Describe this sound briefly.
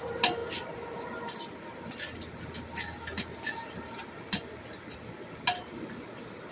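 A 5/16 wrench working a bolt on an air compressor.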